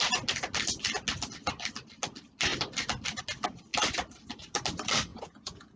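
A deck of oracle cards being shuffled by hand: two runs of rapid, crisp flicking, the second starting about two seconds in.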